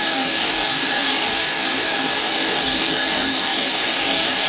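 A vacuum cleaner and a second blower run steadily together, pulling air out of a sealed 6,000-gallon aluminum tank; it is heard from inside the tank. There is an even rushing hiss with a steady whine in it, and it does not change.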